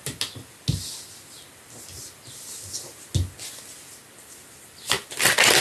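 Oracle cards being handled and sorted on a table: a few soft taps and slides, then a louder flurry of card rustling near the end.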